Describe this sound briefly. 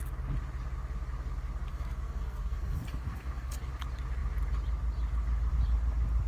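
A motor vehicle engine running nearby.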